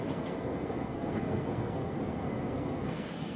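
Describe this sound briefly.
CAF Urbos 100 low-floor tram running, heard from inside the passenger car: a steady rumble of wheels on rail.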